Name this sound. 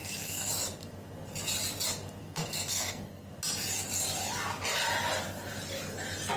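ladle stirring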